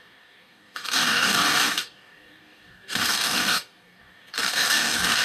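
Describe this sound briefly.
Electric arc welding on half-inch steel round bar.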